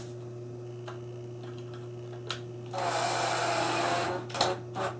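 Cordless drill-driver running for about a second, driving a small screw into wood, with a few light clicks of the tool being handled before and after.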